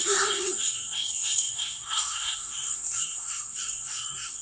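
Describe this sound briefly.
A chorus of frogs calling in fast, evenly repeating pulses.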